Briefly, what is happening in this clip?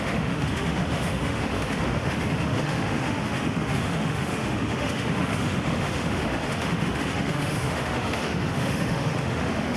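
Freight train cars, autoracks and boxcars, rolling past: a steady noise of steel wheels on rail with frequent light clicks.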